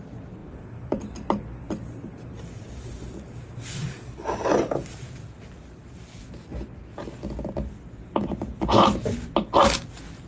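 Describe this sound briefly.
The spine of a Kephart bushcraft knife scraped hard down a ferrocerium rod, throwing sparks onto fatwood shavings.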